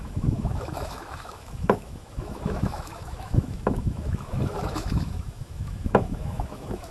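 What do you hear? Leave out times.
Canoe paddling: water swishing and washing with each paddle stroke.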